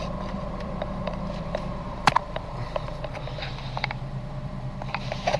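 Steady hum of a car running, heard inside the cabin, with scattered sharp handling clicks and taps. The loudest click comes about two seconds in, and a few more come near the end.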